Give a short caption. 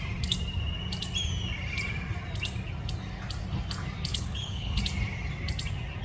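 Squirrel calling: a running series of sharp, clicking chips scattered throughout, mixed with short high-pitched chirps and whistled slides, over a steady low rumble.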